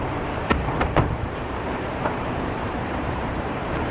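Steady background room noise with a few light taps or clicks about a second in.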